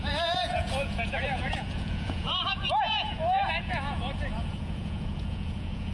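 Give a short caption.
Footballers shouting short calls to one another in bursts across the pitch, over a steady low rumble, with a few sharp knocks of the ball being kicked.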